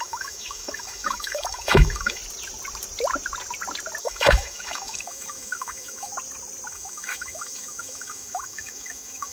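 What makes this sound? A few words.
wood chopping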